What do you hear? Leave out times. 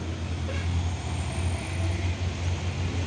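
Heavy diesel truck engines running in slow traffic.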